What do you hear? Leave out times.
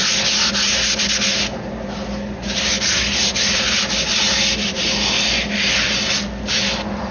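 Sandpaper rubbing on wood in irregular strokes with short pauses.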